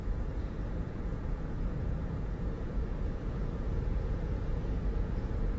Berlin Bürknerstr., backyard window - Hinterhof / backyard ambience
23:31 Berlin Bürknerstr., backyard window
(remote microphone: AOM5024HDR | RasPi Zero /w IQAudio Zero | 4G modem
Berlin, Germany